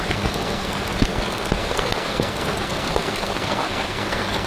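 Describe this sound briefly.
Steady rain falling, with a few sharp clicks and knocks over it.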